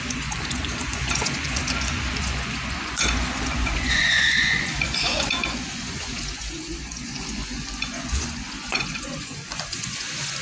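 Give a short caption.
Pork ribs simmering in a thick red chile sauce in a frying pan, with a steady sizzle. A slotted spatula stirs and scrapes through the sauce, knocking against the pan a few times as a rib is lifted out.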